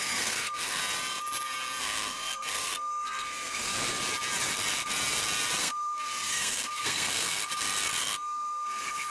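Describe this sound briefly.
Wood lathe running with a steady high whine while a freshly sharpened chisel cuts the spinning segmented canary wood and bloodwood blank, giving a loud rushing hiss of shavings.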